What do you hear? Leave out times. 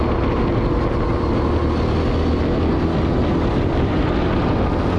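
Go-kart engine running hard through a lap, its pitch rising and falling again and again as the throttle opens and closes through the corners.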